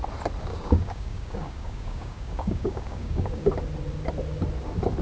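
Light knocks and clicks from an angler moving on the carpeted deck of a bass boat and handling rod and reel, over a steady low rumble of wind on the microphone. About three seconds in, a steady hum comes in for roughly a second.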